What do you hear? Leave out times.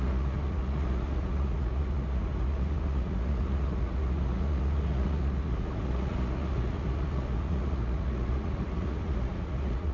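Car driving on an open road heard from inside the cabin: steady engine and tyre rumble with wind and road hiss.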